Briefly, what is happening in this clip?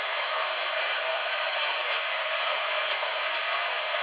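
CRT SS 9900 CB radio receiving in upper sideband on 27.555 MHz: a steady hiss of band noise from its speaker.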